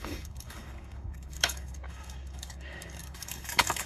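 Longsword blades clashing: two sharp metallic strikes about two seconds apart, the second one, near the end, the louder.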